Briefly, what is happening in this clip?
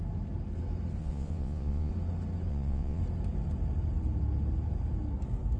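Engine and road noise of a car driving, heard from inside the cabin.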